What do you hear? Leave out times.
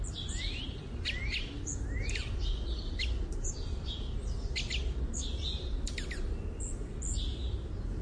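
Dark-eyed junco calls: many short, sharp, high chip notes in quick, irregular succession, over a low steady rumble.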